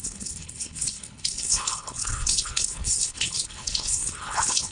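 Water from an outdoor tap running over a hand and a bunch of goosegrass being rinsed of soil, splashing and dripping onto the wet ground in a quick run of small splats.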